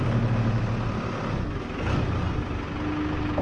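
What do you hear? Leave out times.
Telehandler's diesel engine running steadily at low revs while its boom positions a tractor wheel.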